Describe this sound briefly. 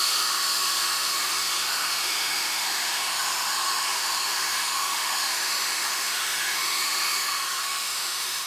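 Small handheld hair dryer running steadily, blowing wet acrylic paint across a canvas.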